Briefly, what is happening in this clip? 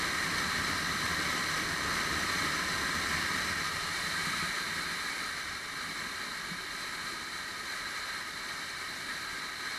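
Lifan KPR150 motorcycle's single-cylinder engine running while riding fast, mixed with wind rushing past the microphone.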